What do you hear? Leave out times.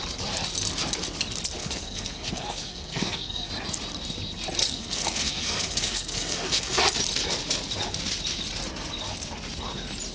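Golden retriever and St Bernard play-fighting in the snow: dog noises and a continuous scuffle of short, irregular sounds, under a faint steady high-pitched tone.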